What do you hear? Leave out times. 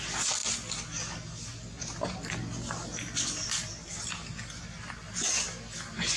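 Dry coconut husk fibres and dead leaves crackling and rustling as a baby monkey handles the husk, in irregular sharp crackles.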